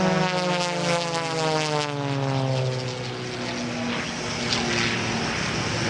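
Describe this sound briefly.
Single-engine aerobatic propeller plane's piston engine and propeller droning.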